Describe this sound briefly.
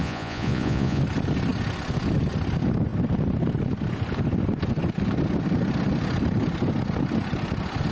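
Steady rumble of a car driving slowly, heard from the open car window, with wind buffeting the camcorder microphone.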